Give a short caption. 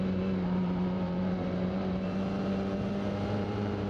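Brushless electric motor (HeadsUpRC 4248-800) and 13x6.5 APC propeller of an RC scale plane, heard close up from on board in flight. It runs as a steady whine over a propeller drone.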